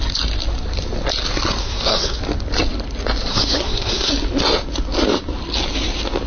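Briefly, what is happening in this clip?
Close-miked eating of crisp pan-fried stuffed flatbreads: crunchy bites into the fried crust and chewing, many sharp crunches in a row.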